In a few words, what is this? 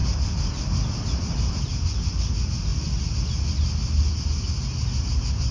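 insects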